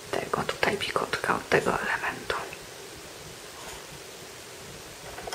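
A woman whispering under her breath for about two seconds, starting about half a second in, then near silence.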